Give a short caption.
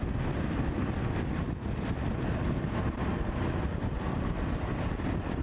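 Motorcycle at highway speed: steady wind rush over the camera microphone mixed with the 2018 Ducati Multistrada 950's L-twin engine and road noise.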